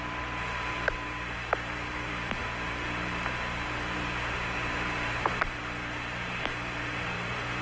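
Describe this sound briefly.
Open air-to-ground radio channel with no one talking.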